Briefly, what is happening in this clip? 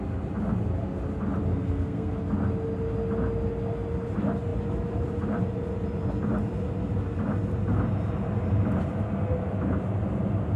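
Tokyo Monorail 2000 series running at speed, heard from inside the car: a steady rumble and motor whine.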